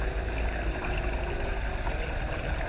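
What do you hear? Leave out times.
Boat engine and propeller running steadily, heard underwater: a muffled, constant drone with a low rumble.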